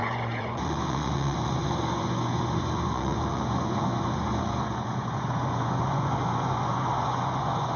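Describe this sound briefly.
North American P-51D Mustang's Packard Merlin V-12 engine: heard briefly in flight.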